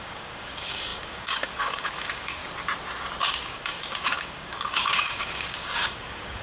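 Thin crinkly material handled in the hands: a run of irregular crackles and rustles that starts about half a second in and stops about a second before the end.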